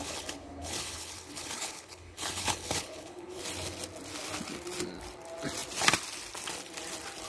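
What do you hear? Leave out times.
Thin plastic bag crinkling and rustling as it is worked loose and pulled open around a plastic cup, with irregular sharp crackles.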